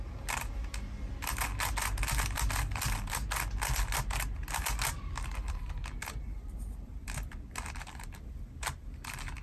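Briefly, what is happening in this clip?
A plastic 3x3 puzzle cube being turned by hand during a solve, its layers clicking and clacking with each turn.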